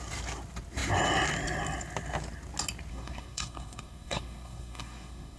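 Close-up eating sounds from a fork and a takeout plate lunch: a short breathy rustle about a second in, then a few sharp clicks and mouth smacks as the fork goes into the mouth and he chews.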